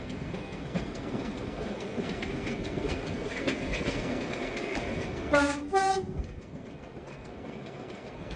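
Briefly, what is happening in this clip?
Class 108 diesel multiple unit running along the line, wheels clicking over the rail joints.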